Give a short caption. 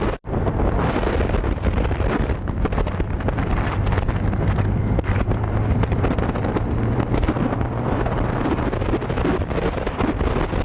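Heavy wind rush buffeting the microphone of a camera riding on a moving motorcycle, with the motorcycle engine's low drone underneath.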